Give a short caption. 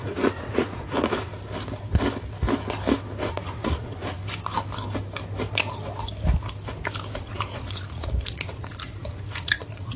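Someone biting and chewing crunchy red velvet Oreo sandwich cookies: a long run of small crisp crunches and chewing clicks, clustering more densely at times.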